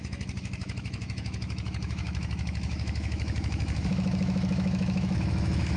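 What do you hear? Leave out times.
Small single-cylinder diesel engine running steadily with a fast, even chugging, its pitch shifting a little now and then.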